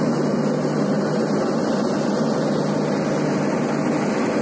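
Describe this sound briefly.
Combine harvester running steadily while cutting wheat: a constant mechanical drone with a faint low hum underneath.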